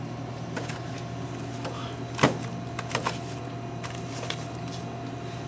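A stack of books being gathered up off a carpeted floor: one sharp knock of book on book about two seconds in, then a couple of softer knocks and a few light clicks, over a steady electrical hum.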